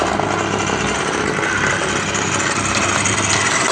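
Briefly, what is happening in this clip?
Model railway railcar running on its track: the small electric motor whirs and the wheels rattle and click over the rails, getting louder as it comes nearer.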